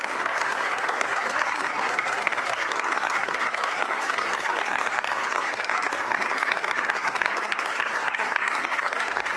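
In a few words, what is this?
applause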